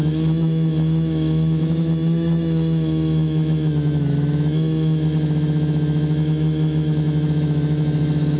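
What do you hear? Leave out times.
HT-FPV quadcopter's electric motors and propellers running steadily in flight, heard loud and close from the camera mounted on the craft, a steady buzzing hum whose pitch dips slightly and recovers with throttle changes, with a faint high whine coming and going above it.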